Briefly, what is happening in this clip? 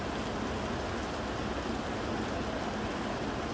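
Heavy rain falling steadily.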